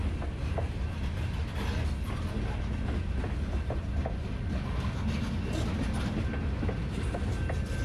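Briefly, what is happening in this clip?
Freight train cars rolling steadily past: a continuous heavy rumble, with the wheels clicking irregularly over the rail joints.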